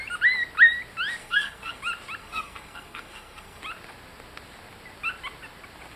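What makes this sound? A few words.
puppy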